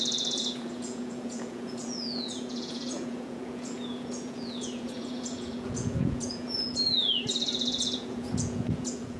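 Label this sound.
bird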